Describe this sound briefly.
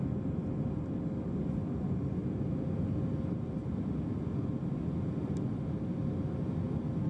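Steady cabin roar of an Airbus A319-100 climbing after takeoff, heard inside the cabin from a window seat near the wing: jet engine and airflow noise with a faint steady hum.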